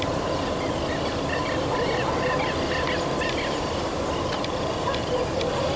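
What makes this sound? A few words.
animal call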